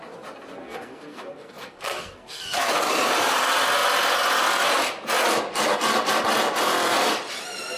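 Cordless drill driving screws into wooden stair pickets. It runs steadily for about two seconds, then gives several short stuttering bursts as the screw is seated, and runs again briefly near the end.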